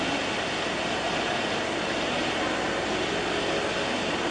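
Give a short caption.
Hartford HB 3150 bridge-type CNC milling machine running, a steady mechanical whir as its spindle head moves.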